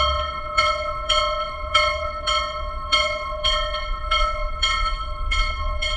vianden, chapell, bells
At the Place de Resistance behind a small and old chapell. The bell of the chapell kindly played by Dechant Feltes on a warm summer afternoon. Car traffic and people talking in the distance.
Vianden, Kapelle, Glocken
Auf dem Place de la Resistance hinter einer kleinen alten Kapelle. Die Glocke der Kapelle freundlicherweise geläutet von Dechant Feltes an einem warmen Sommernachmittag. Autoverkehr und Menschen, die in der Ferne sprechen.
Vianden, chapelle, cloches
Sur la Place de la Résistance, derrière une vieille et petite chapelle. La cloche de la chapelle, aimablement actionnée par Dechant Feltes, un chaud après-midi d’été. Le trafic automobile et des personnes qui parlent au loin.
Project - Klangraum Our - topographic field recordings, sound objects and social ambiences
Vianden, Luxembourg, 9 August 2011